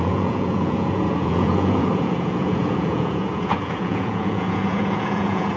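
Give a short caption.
JCB 3DX backhoe loader's diesel engine running under load as the front bucket pushes and spreads soil, its speed rising and falling.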